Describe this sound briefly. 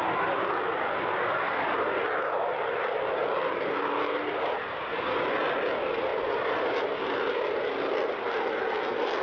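F-35 Lightning II fighter's single Pratt & Whitney F135 jet engine, loud and steady, passing overhead.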